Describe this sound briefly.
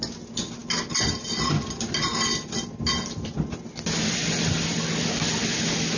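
Kitchen utensils clicking and clinking against dishes in quick irregular knocks.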